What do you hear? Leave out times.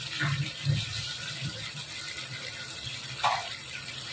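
Watery onion-garlic-chilli masala bubbling and spitting in a brass kadhai over a gas flame turned up high.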